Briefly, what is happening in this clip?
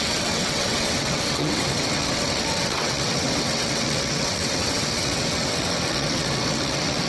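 Steady hiss and hum of machinery in an automated robotic production cell, with a few short, sharp clicks and clacks from the equipment.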